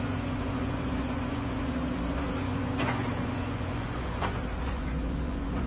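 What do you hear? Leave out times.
Hydraulic excavator's diesel engine running steadily, with a few sharp clanks.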